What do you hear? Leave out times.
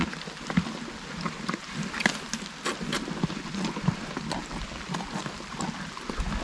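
Two donkeys chewing and crunching watermelon, with irregular wet crunches and clicks.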